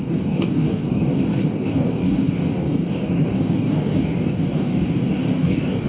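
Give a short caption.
Jet airliner cabin noise heard from a window seat during the climb after takeoff: a steady, low roar of the engines and rushing air.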